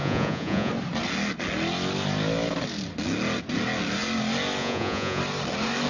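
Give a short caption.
Car engine held at high revs through a long burnout, the revs rising and falling again and again, with the rear tyres spinning and squealing on concrete.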